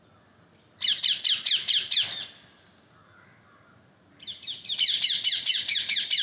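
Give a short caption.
Rose-ringed parakeets calling.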